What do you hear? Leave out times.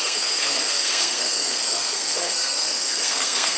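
Chorus of forest insects droning in steady high tones.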